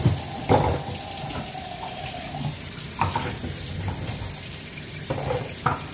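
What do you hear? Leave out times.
Kitchen tap running into a sink while dishes are washed by hand, with clinks and knocks of dishes being handled at irregular moments through the running water.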